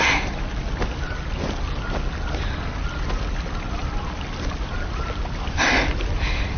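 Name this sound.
ambience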